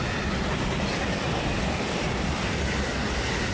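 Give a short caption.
Electric-hauled container freight train passing close by at speed: a loud, steady rumble and clatter of wagons on the rails.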